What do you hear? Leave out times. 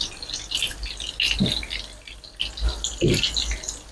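Breaded chicken pieces frying in hot oil in a pan, sizzling and crackling with irregular pops.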